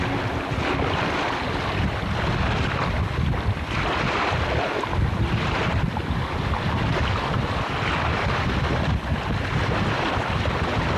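Heavy wind buffeting the microphone, a loud rumble, over the wash of choppy lake water, with gusty surges of hiss every second or two.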